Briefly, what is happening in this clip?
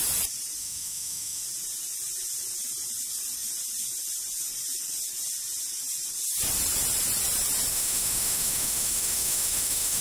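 Pressure cooker whistle going off as it vents steam through its weight valve.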